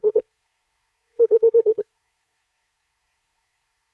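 Morse sidetone keyed by a Begali Intrepid semi-automatic bug's dot pendulum: two quick runs of dots in a steady mid-pitched beep, about five and then about seven at some ten dots a second. Each run stops cleanly, the dot damper absorbing the pendulum's leftover swing.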